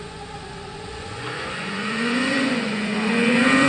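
Snowmobiles pulling away and accelerating toward the listener. The engine note rises in pitch, wavers and grows steadily louder as the lead machine closes in.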